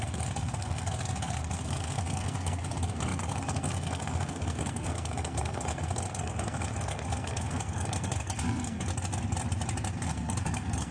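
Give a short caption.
Drag racing engines running in the pit lanes, a steady loud rumble.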